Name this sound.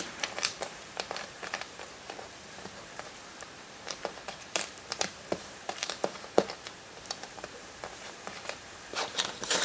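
foil wrapper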